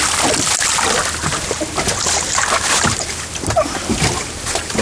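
Water splashing and lapping against the side of a small boat as a hooked fish is lifted out of the water, with scattered small knocks and clicks.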